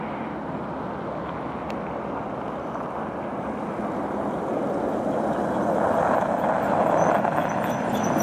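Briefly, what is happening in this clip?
Diesel express coach approaching and driving past.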